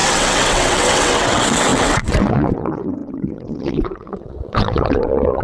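Rushing water in an enclosed water slide tube, a steady hiss as the rider slides down, cut off about two seconds in by a splash as he drops into the pool and the camera goes underwater. Then muffled underwater gurgling and bubbling, with splashing near the end as he comes up.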